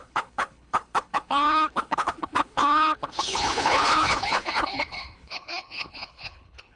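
Chickens clucking in quick runs, then a toddler crying and wailing loudly in the middle; near the end a baby laughing in short bursts.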